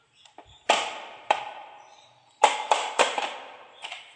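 Hard plastic knocks and clatters of a toy dump truck's tipping bed being handled: about six sharp knocks, each trailing off in a short rattle.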